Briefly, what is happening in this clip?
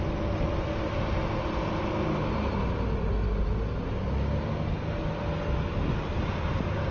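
Large farm tractors' diesel engines running steadily under load as they push and pack chopped corn silage on the pile.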